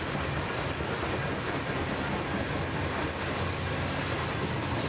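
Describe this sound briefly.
Coal train's cars rolling past steadily: a constant rumble of steel wheels on the rails, with a faint high wheel squeal now and then.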